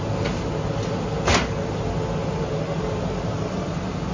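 Steady machinery rumble in a foundry, with a sharp knock about one and a half seconds in as a sand mould is broken away from hot, freshly cast aluminium throttle bodies on a steel grate.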